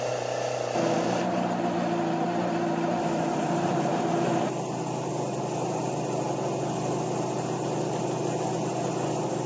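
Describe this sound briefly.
1965 OMC 90 hp two-stroke boat engine running steadily at low speed.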